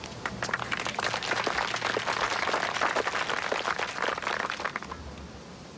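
A small crowd of spectators applauding: many hands clapping, starting about half a second in and dying away about five seconds in.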